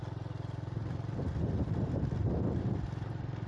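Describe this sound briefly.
Small motorbike engine running steadily under way.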